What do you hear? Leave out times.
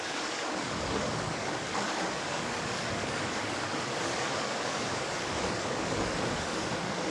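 Seawater sloshing and washing right at the microphone, a steady rushing sound with no let-up.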